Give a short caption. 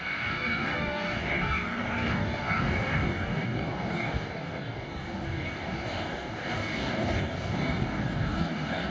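Boeing 767-200 freighter's twin turbofan jet engines spooling up to takeoff thrust and running through the takeoff roll.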